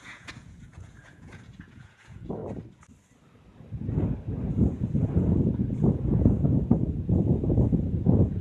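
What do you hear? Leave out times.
A hiker's footsteps on the trail, first soft and sinking into snow.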